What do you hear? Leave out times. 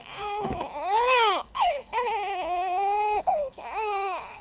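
Infant crying: several long wails, each arching up and down in pitch, with short catches of breath between them.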